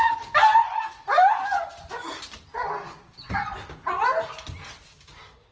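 A dog giving a rapid run of high-pitched yelping barks, about eight in a row, loudest at first and trailing off into quieter whines.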